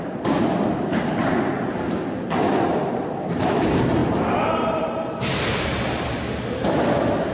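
Padel rally: the ball is struck by solid paddle rackets and bounces on the court, a string of sharp hits about every half-second to second, echoing in a large indoor hall.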